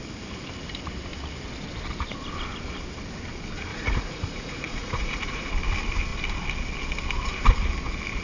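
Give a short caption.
Mountain bike riding over a rough dirt trail: wind rumble on the microphone and rattling knocks from the bike.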